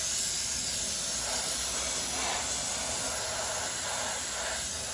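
Grant's handheld steam cleaner blowing a steady jet of steam from its nozzle, a continuous hiss.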